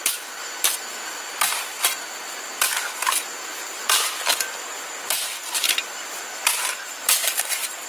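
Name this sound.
chopping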